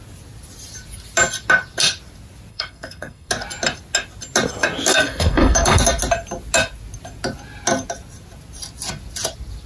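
Light metal clicks and small scrapes as a replacement chainsaw bar nose tip is handled and slid into the slotted end of the bar on a wooden bench; a few isolated clicks, then a busier cluster of clicks and rubbing a little past the middle.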